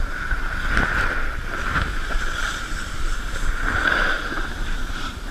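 Snowboard sliding over groomed snow: a steady scraping hiss, with low wind rumble on the camera's microphone.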